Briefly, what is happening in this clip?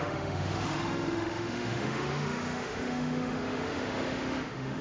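Car engines running and revving, their pitch rising and falling.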